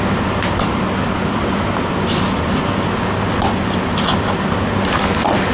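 A handful of short, light clicks and taps from small tools and paper being handled on a desk, the loudest near the end, over a faint steady hum.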